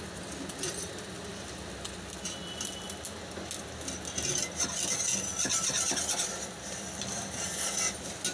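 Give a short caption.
Spatula scraping and rubbing against the side of a kadai around the edge of an egg and onion omelette, over the sizzle of hot oil.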